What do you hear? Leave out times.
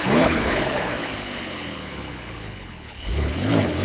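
Porsche 911 Carrera T's 3.0-litre twin-turbo flat-six revved through its sport exhaust.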